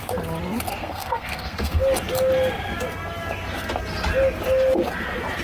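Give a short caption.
German giant rabbit biting and chewing a raw carrot.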